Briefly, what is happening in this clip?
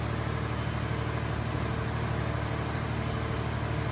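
Hydraulic power unit of a scrap car-shell baler and its grab-loader arm running steadily with a low hum.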